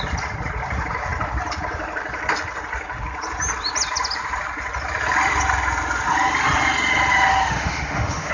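Motorbike engine running as it rides, with wind rumbling on the microphone and a few short high chirps, likely birds.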